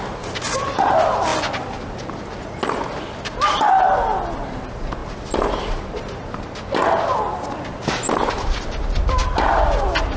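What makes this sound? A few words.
tennis rally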